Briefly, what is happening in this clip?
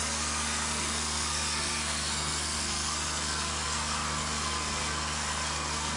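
Wood-Mizer LT50 hydraulic sawmill running steadily, its band-saw head cutting along a stack of red pine boards to trim off the live edges.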